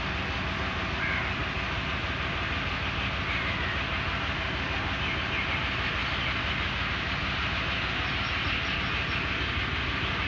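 A tractor running steadily while it drives a PTO-powered rotary field implement: the spinning drive shaft and gearbox, with a dense, even mechanical noise and a strong low rumble.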